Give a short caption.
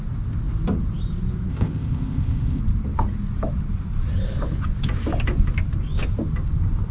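Paddle strokes in the water beside a small aluminum jon boat.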